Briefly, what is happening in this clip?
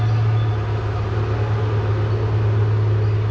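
Steady low drone of a heavy diesel engine from logging equipment running nearby.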